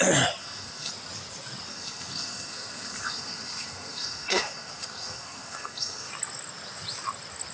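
Steady high-pitched drone of crickets and other insects, with many short rising chirps. A loud brief noise less than half a second in and a sharp crack about halfway through stand out above it.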